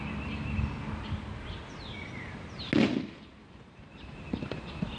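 Birds chirping, then a single loud, sharp smack about three seconds in: a plastic wiffle ball impact during play.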